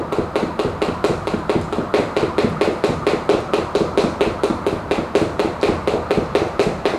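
Speed jump rope being skipped fast in an alternate-foot step: the rope ticks against the floor in a quick, even rhythm of about five strikes a second, with light foot landings.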